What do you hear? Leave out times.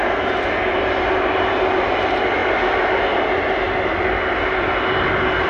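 Airbus Beluga XL's twin Rolls-Royce Trent 700 turbofans running at taxi power as the aircraft taxis: a steady jet rumble with a steady whine over it.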